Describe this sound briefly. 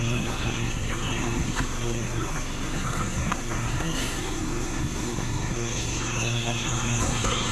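Tropical forest ambience.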